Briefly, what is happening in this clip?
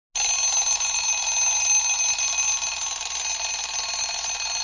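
Homemade electric bell buzzing steadily: a coil-on-bolt electromagnet pulls the iron-tipped lever, which breaks its own contact and springs back again and again, rattling against a metal bottle-cap gong. It starts a moment after being switched on and keeps going without a break.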